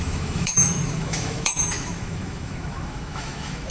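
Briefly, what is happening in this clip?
Small hammer striking a chisel against the face of a stone grinding slab (sil), pecking fresh grooves into it.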